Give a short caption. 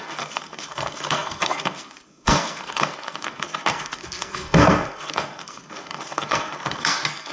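A Johnny Reb Zeal full-face motorcycle helmet being pulled on and worked into place by hand: its shell and padding rustle and scrape.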